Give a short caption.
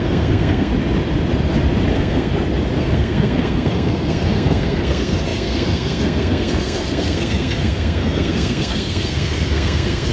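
Freight train cars rolling over a railroad diamond crossing: a steady rumble with the clatter of wheels striking the crossing, and wheel squeal at times.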